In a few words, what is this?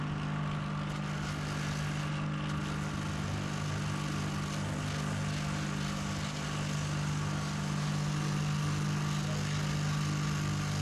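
buffing grinder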